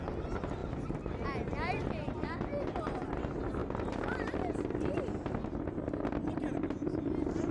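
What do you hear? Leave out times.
Space Shuttle Discovery's rocket exhaust heard from miles away during its climb after liftoff: a steady low rumble thick with crackling.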